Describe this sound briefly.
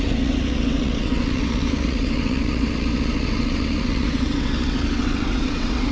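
CAT D11 bulldozer's diesel engine running steadily and loudly under load as the blade pushes a pile of clay and rock.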